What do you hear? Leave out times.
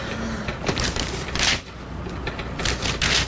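Sheets of paper rustling and being shuffled and handled on a desk, in irregular crackling bursts.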